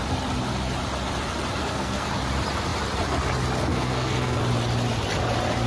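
Tata Tiago hatchback's engine pulling steadily as the car climbs a steep, rocky dirt track, a constant drone under a rough noise. The engine note grows a little stronger about halfway through.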